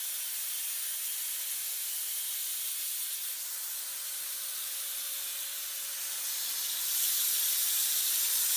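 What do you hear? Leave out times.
Belt grinder running with a mist-coolant spray hissing steadily over the belt, under a thin steady tone.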